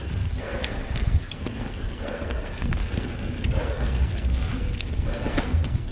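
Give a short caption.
Mountain bike ridden along a dirt singletrack trail: tyres rolling over dirt and roots under a low rumble, with frequent irregular knocks and rattles from the bike.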